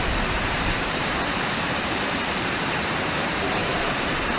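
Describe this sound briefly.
Steady rushing of a waterfall and river rapids.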